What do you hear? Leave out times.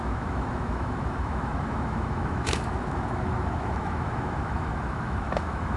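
Steady low outdoor background rumble at a lakeside.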